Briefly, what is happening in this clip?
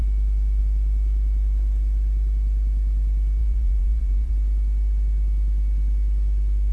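Steady low electrical hum, unchanging throughout, with no other sound.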